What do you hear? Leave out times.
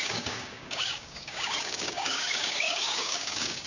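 Traxxas Slash 4x4 RC truck's electric motor and geartrain whining at speed, surging and easing off again and again with the throttle.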